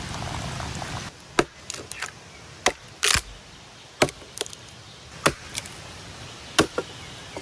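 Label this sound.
hammering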